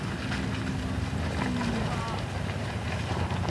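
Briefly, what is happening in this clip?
Suzuki Jimny JA11's small three-cylinder turbo engine, revved up and down repeatedly as the 4x4 works slowly through mud.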